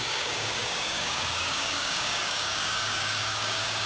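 Corded jigsaw running steadily at full speed as its blade saws through a shiplap board.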